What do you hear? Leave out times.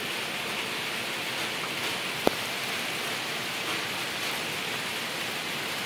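Steady hiss.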